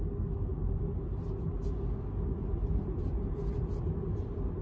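Steady low road and tyre rumble inside the cabin of a Tesla electric car driving at town speed and gathering speed.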